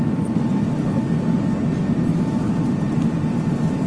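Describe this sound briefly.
Steady low rumble of an Airbus A380 airliner's cabin noise during the climb after take-off, engine and airflow noise heard from inside the cabin.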